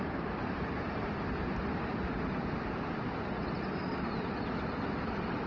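Steady rushing noise of ocean surf breaking along a beach, with wind rumbling on the microphone.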